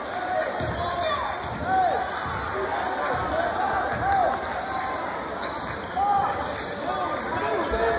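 Basketball game play on a hardwood gym floor: a basketball dribbled with thumps, and many short sneaker squeaks as players cut and stop, over crowd voices.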